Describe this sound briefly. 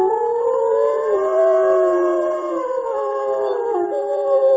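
A chorus of wolves howling.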